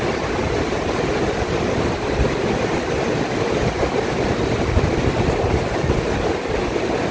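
Gulf surf washing onto the beach in a steady hiss of noise, with wind buffeting the microphone in uneven low gusts.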